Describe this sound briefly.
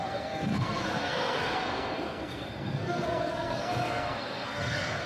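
Youth basketball game in an echoing gymnasium: a basketball bouncing on the hardwood floor amid players' and spectators' shouts and calls.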